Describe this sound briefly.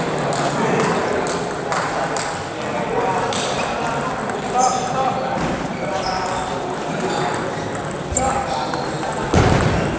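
Celluloid-type table tennis ball clicking sharply off bats and the table in short rallies, a few separate strokes at a time, over the steady hum of many voices in a large hall.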